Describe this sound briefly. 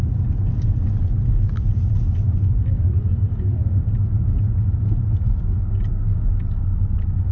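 Steady low rumble of a car driving, engine and road noise.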